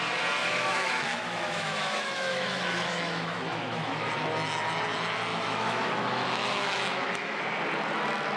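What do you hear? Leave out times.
A pack of small compact tuner race cars running hard around a short oval track. Several engines sound at once, their pitches rising and falling as the drivers accelerate and lift through the turns.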